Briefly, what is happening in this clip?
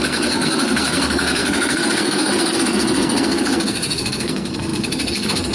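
Roundhouse Billy 16mm-scale live steam locomotive chuffing with a fast, even exhaust beat over a steady steam hiss.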